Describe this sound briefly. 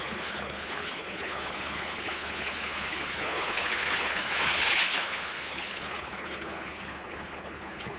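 Tracked excavator demolishing a concrete building: its diesel engine running steadily under the grinding and crunching of broken concrete and brick.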